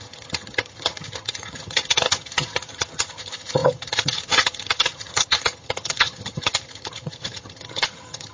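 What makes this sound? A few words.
campfire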